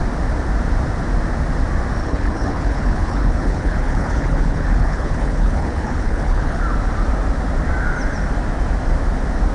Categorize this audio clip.
Soundscapes > Nature